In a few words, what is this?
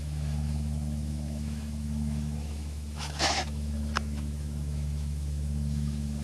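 bird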